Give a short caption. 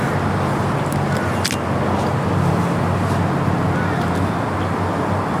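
Steady outdoor background noise with a low hum, like distant traffic.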